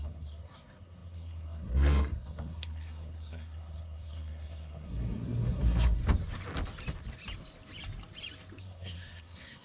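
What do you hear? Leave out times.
Wind buffeting an outdoor microphone in loud gusts.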